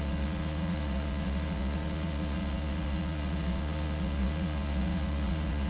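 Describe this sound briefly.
Steady low electrical mains hum with its buzzy overtones, unchanging throughout, with nothing else heard.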